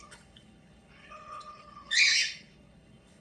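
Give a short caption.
A pet cat meowing repeatedly.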